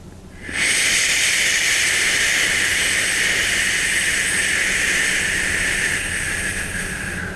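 A person exhaling the qigong liver healing sound, a long, loud 'shhh' hiss. It starts about half a second in and tapers off near the end.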